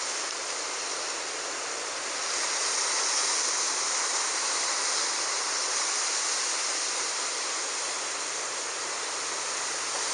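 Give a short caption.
Ocean surf breaking and washing up the sand at the water's edge.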